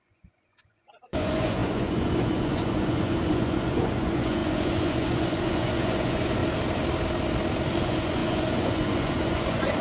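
After a second or so of near silence, a metal lathe starts sounding suddenly and then runs steadily as its tool faces a spinning cast iron flange: an even machine noise with a low steady hum.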